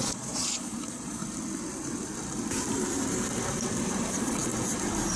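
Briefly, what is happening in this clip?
Small clicks of miniature cookware being handled.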